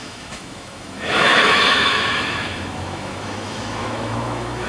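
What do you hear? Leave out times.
A person's audible yoga breathing, held in a side-lying twist.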